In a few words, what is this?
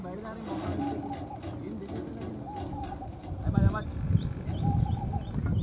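bird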